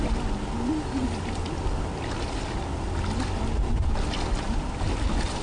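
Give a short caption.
Seaside ambience: wind on the microphone, uneven and low, over water lapping and splashing in the shallows.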